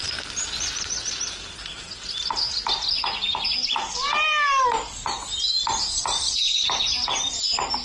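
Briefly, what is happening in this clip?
Small birds chirping in the background.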